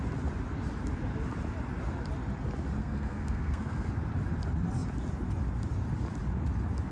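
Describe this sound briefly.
Outdoor city street ambience: a steady low rumble of urban noise and traffic, with faint voices and light scattered ticks.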